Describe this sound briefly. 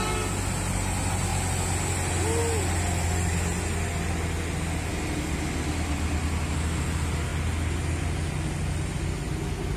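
Diesel truck engine labouring steadily under load as a dump truck tows a stalled, overloaded truck up a climb.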